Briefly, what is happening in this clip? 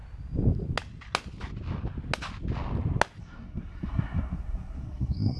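Shotgun shots at a pheasant drive, a dozen or more reports spread irregularly, some sharp and close, others fainter and farther off, over a low rumble of wind on the microphone.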